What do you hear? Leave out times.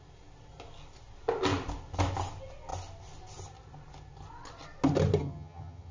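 A few knocks and thuds from a plastic kitchen container and spoon being handled, in two clusters.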